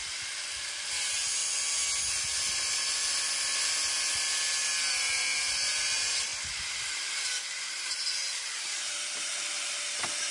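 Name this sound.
angle grinder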